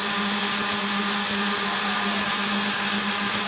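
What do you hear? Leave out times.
Roller screed paver's row of electric concrete vibrator motors running together, a steady hum with one strong low tone, as the machine compacts and levels wet concrete.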